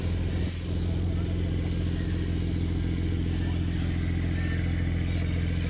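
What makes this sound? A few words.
car engine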